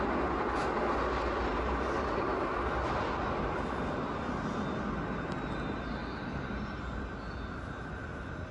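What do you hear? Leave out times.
A Keio subway train pulling out of an underground station platform: its traction motors whine in a set of tones that climb steadily in pitch as it gathers speed, over the rumble of its wheels on the rails.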